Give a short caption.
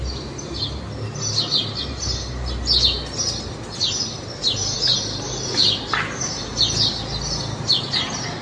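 Small birds chirping outdoors.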